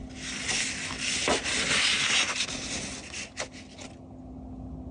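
Scratchy rubbing on a sheet of watercolour paper for about four seconds, with two sharp clicks along the way and a faint steady hum underneath.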